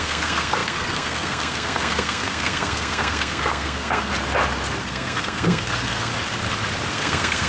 Rue de l'Église, Chindrieux, France - Bananier
Feuilles de bananier dans le vent, ici les feuilles des bananier sont souvent en lambeaux et en partie sèches nous sommes loin du cliat tropical humide, elles sonnent d'une manière particulière dans le vent en se frottant les une contre les autres.
France métropolitaine, France